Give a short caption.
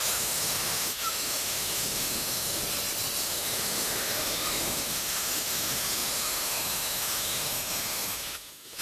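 Handheld electric stone saw with a diamond blade wet-cutting a granite countertop slab: a loud, steady grinding hiss with a faint motor whine.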